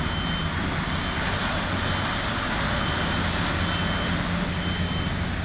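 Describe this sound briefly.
Heavy diesel machinery running steadily.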